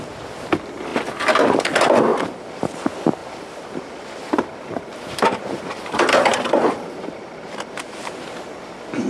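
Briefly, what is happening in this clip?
Snow being scraped and shoved with a long-handled tool.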